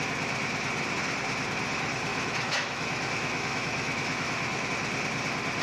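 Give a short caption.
Underground roof-bolting rig running steadily with its boom pressed to the rock roof, working a bolt into the gallery ceiling.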